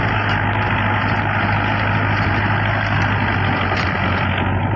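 Old International tractor with a Mahindra DI 575 diesel engine running steadily under load, pulling a seven-foot rotavator that churns through the soil.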